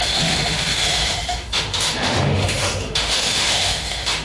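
Metal clanking and rattling of hoist chains and a heavy marine diesel engine being eased through a tight opening cut in a steel hull, with a run of sharp metallic knocks in the middle.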